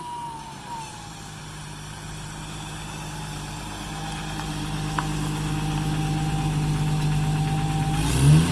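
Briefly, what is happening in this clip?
1993 Jeep Wrangler with the 4.0 L straight-six driving past on a paved road.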